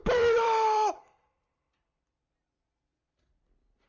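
A man's loud, drawn-out celebratory yell of "yeah", held on one pitch and cutting off about a second in.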